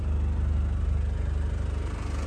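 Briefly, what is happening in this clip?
Mazda Bongo Friendee's WL-T 2.5-litre turbo-diesel four-cylinder idling steadily with an even low throb. A few sharp clicks cut across it.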